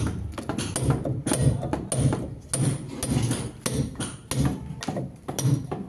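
Hand hammer striking a cold chisel, chipping a groove into a brick wall for electrical wiring. The blows come in a steady rhythm of about three a second.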